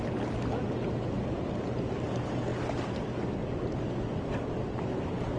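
Steady rush of churning, fast-flowing river water in a dam's tailwater, with wind buffeting the microphone.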